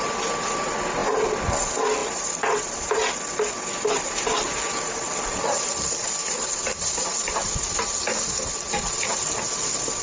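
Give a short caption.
Minced garlic and chopped onion sizzling in hot oil in a nonstick frying pan, with the scrapes and taps of a wooden spatula stirring them.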